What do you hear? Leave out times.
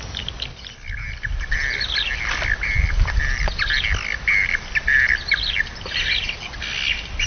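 Birds chirping and calling in quick, repeated short notes, over a low rumble.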